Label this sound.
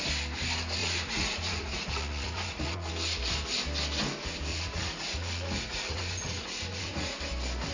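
wire brush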